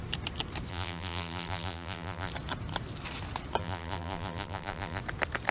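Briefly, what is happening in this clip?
A North American beaver chewing leaves and twigs up close.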